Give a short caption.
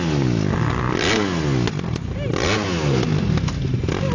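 A group of motorcycles and dirt bikes running together, several engines idling and revving at once so that their notes rise and fall over each other.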